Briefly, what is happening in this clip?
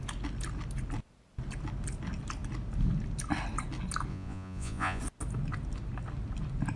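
Close-miked eating sounds of someone chewing seafood from a spicy seafood boil.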